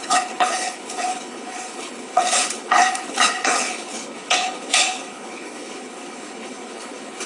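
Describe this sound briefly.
A wooden spoon scrapes carrot fry out of a hot nonstick frying pan onto a ceramic plate.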